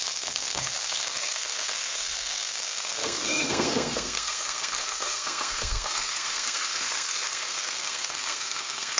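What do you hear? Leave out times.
Coconut oil going into an overheated nonstick wok. A few knocks from the spoon come first.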